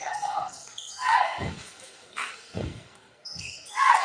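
Basketball dribbled on a hardwood gym floor: low bounces about a second apart, with voices echoing in the gym.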